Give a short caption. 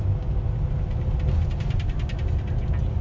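Steady low rumble of a bus's engine and road noise heard from inside the cabin while riding.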